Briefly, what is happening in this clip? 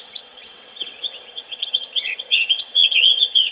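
Male common linnet singing.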